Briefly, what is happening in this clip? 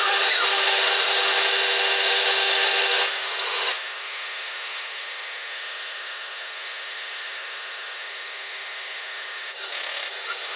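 Pneumatic impact wrench running on the threaded rod of a sleeve installer, driving a cylinder repair sleeve down into an engine block bore. It runs in long stretches with a steady whine and stops briefly a few times.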